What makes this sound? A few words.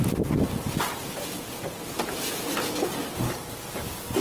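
handling noise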